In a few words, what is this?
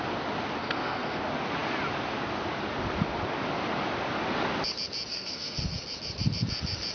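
cicadas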